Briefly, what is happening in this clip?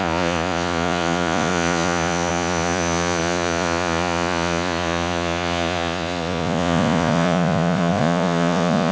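Pulling trucks at full throttle under load. First a diesel Dodge Ram pickup pulls the sled, its engine note climbing in pitch.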